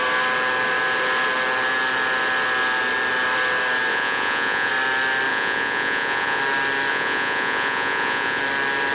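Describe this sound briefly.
Easy Star RC plane's electric motor and propeller running steadily under power as a hum with several pitches.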